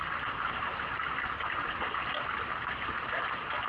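Wood fire in a freshly lit rocket stove burning: a steady rushing draft with frequent crackles and pops, one sharper pop about two and a half seconds in, as the fire starts to catch.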